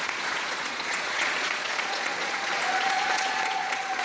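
Audience applauding steadily, with one long held tone rising above the clapping in the second half.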